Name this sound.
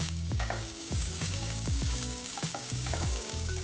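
stir-frying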